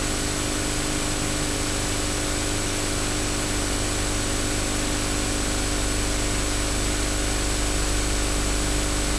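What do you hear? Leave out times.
Steady hiss with a low mains hum and buzz and a faint high-pitched whine: the noise of an otherwise empty VHS tape audio track.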